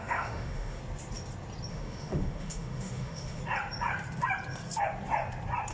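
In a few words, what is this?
dog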